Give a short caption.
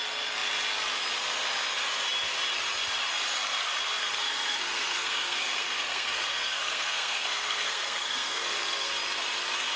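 Electric sheep-shearing clippers running steadily and cutting through fleece, with a constant whine over the noise. The cutters are dulled from running into a metal ear tag, so the clippers are bogging down.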